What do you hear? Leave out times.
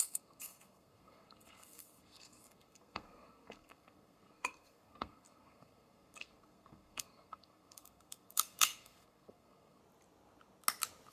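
Close-up eating sounds: snow crab meat being picked from the shell and chewed.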